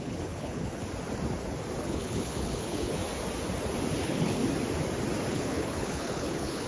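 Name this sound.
ocean waves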